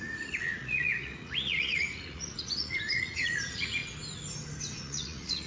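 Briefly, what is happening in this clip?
Small songbirds chirping and twittering throughout.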